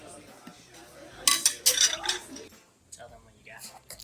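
Tableware clinking against a stainless steel hot pot as food is put in with chopsticks and a plate: a quick cluster of sharp, ringing clinks for about a second, starting one and a half seconds in, over low background chatter.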